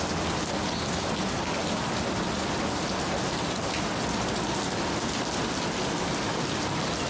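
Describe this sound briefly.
Steady rain falling, an even hiss dotted with many small drop ticks.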